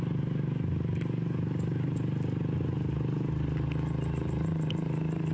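Engine running steadily at a constant pitch, loud throughout. A few faint clicks are heard as young leaves are picked from a shrub.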